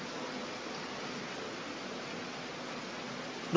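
A steady, even hiss of background noise with nothing else in it. A man's speaking voice comes back in near the end.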